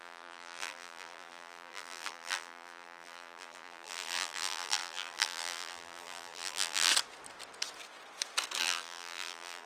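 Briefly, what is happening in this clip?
Dry reed stalks rustling and crackling as reed bundles are handled and tied onto a wooden pole wall, with scattered clicks.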